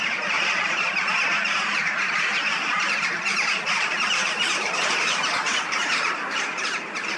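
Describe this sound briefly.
A large flock of birds calling overhead: a dense, continuous chatter of many overlapping calls.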